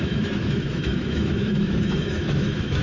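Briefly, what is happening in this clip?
Tram rolling along rails.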